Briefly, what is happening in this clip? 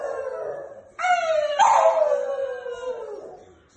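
French bulldog howling.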